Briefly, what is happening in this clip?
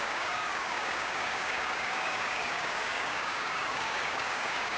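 Large theatre audience applauding steadily, with a few cheering calls above the clapping that glide up and down in pitch.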